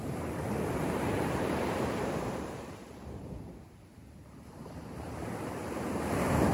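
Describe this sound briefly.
Small sea waves breaking and washing up a sandy beach in two surges.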